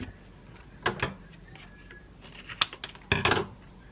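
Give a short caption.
Brewed coffee dripping faintly through a ceramic pour-over dripper into a glass carafe.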